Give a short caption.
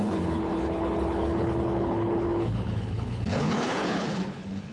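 Cadillac CTS-V sedan's V8 at full throttle on a drag-strip launch, its pitch climbing and dropping back at three upshifts as the car pulls away and fades.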